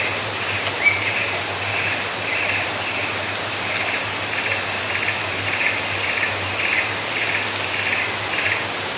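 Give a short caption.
Tropical forest ambience: a steady high-pitched drone of insects.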